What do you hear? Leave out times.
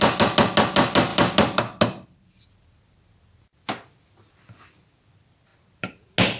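Scattered clicks and light knocks of hands and a screwdriver working the screws of the metal vial plate on an old wooden spirit level.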